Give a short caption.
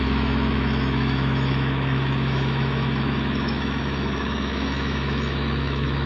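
Vintage Massey Ferguson tractor engines idling steadily.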